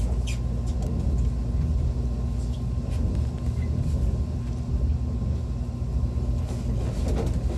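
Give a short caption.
ITX-Maum electric multiple-unit train running: a steady low rumble of wheels on the track.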